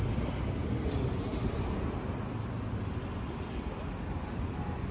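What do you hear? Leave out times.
City street traffic.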